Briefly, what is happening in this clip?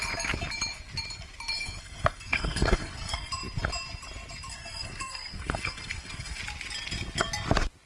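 Bells worn by a flock of sheep clanking and ringing, with scattered knocks and steps on a stony track.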